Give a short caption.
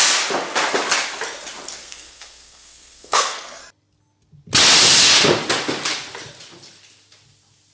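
Large pneumatic air cannon firing.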